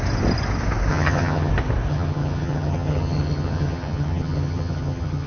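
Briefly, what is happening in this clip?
Street traffic with a steady low rumble.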